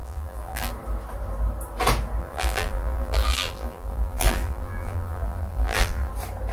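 About a dozen light, irregular clicks and knocks of kitchen utensils while the topping is spread on the Flammkuchen dough, some in quick pairs, over a low steady hum.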